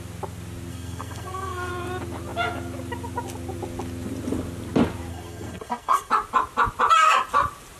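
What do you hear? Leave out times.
Icelandic chickens clucking.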